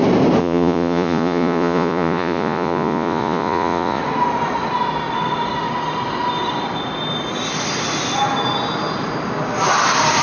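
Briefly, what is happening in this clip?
Milan Metro Line 1 train pulling out of the station.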